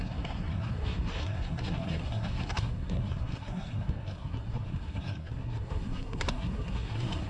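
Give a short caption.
Steady low rumble of wind on the microphone and tyres on tarmac from a bicycle being ridden, with a few light clicks and rattles scattered through it.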